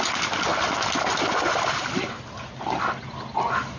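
Two dogs wading and splashing in shallow water, the sloshing busiest in the first two seconds, then settling into quieter, scattered small splashes and trickles.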